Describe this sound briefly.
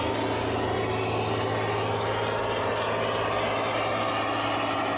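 Radio-controlled model construction vehicle running with a steady mechanical whine and hum.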